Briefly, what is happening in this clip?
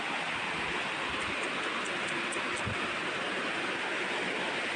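Small waterfall pouring down a rock face into a shallow rocky pool: a steady rush of falling and splashing water.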